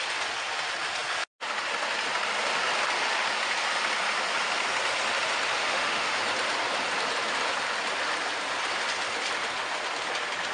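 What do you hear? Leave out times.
Model train running on the layout's track.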